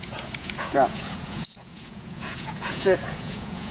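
A single sharp blast on a dog training whistle a little under halfway in, one steady piercing note. Around it a retriever puppy gives short whines, about a second in and again near the end.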